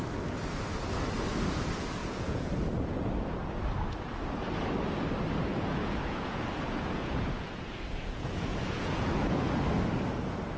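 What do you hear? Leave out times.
Ocean surf breaking and washing up the sand at the water's edge, swelling and easing as each wave comes in, with wind buffeting the microphone.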